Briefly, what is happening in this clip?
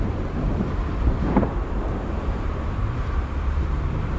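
Fireworks display.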